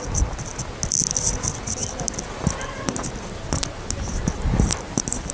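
Scattered sharp clicks and a brief rustle, irregularly spaced: handling noise from a phone camera carried while walking.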